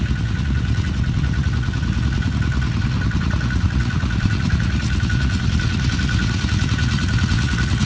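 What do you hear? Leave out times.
Kubota tractor engine running steadily as it works, with a thin steady whine above the engine note. It grows gradually louder over the span.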